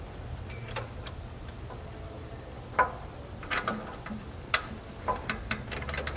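Irregular light metallic clicks and taps of a hand tool working loose the fasteners on a VW air-cooled engine's carburetor, a few at a time with short gaps between them.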